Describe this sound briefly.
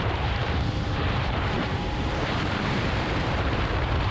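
Heavy wind rushing and buffeting over the microphone of a Kawasaki Z250 motorcycle cruising at about 110–130 km/h, with the engine's steady drone faint underneath.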